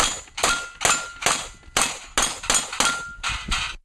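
A rapid string of about ten gunshots, roughly two or three a second, several followed by the brief ring of steel targets being hit. The sound cuts off suddenly at the end.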